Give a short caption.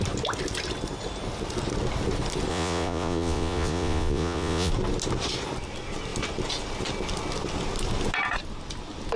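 Wet squelching and dripping as masala-coated chicken pieces are squeezed and turned by hand in a steel bowl.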